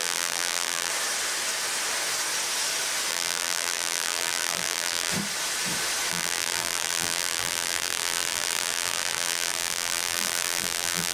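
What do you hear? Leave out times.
Steam hissing loudly from GWR 1500 class pannier tank locomotive No. 1501. The hiss starts suddenly and stays steady.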